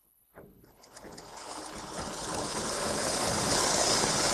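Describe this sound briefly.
Sewing machine stitching along the edge of black fabric: a few light clicks first.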